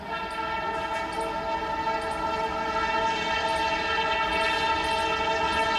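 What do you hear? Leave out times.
Horn of an approaching WDM-3A diesel locomotive, sounded as one long, unbroken, many-toned blast that grows louder as the engine nears. The low rumble of its ALCO diesel engine runs beneath it.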